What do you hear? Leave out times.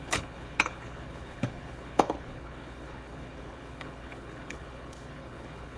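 Scattered metallic clicks and knocks of Suzuki TC125 engine parts being handled: the freed crankshaft set down on the workbench and the aluminium crankcase half with its gearbox turned over.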